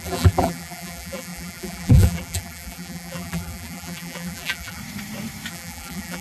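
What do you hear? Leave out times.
Yabbies cooking in a covered wok on a gas burner: a low steady hiss with scattered sharp pops and clicks.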